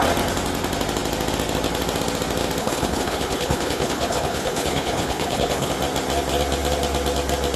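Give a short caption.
Yamaha PW80's small single-cylinder two-stroke engine, freshly rebuilt after a locked-up motor, running steadily.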